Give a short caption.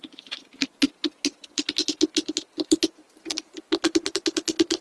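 Silicone pop-it fidget toys being pressed, the bubbles popping in quick runs of soft clicks with short pauses between runs.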